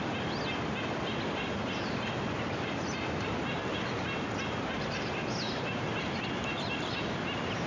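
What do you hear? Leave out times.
Outdoor ambience of many birds chirping over a steady background hiss, with two sharp clicks.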